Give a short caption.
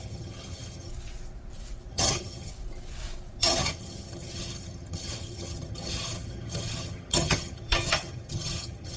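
Wooden spatula stirring diced apples and brown sugar in a stainless-steel frying pan: irregular scrapes and knocks against the pan.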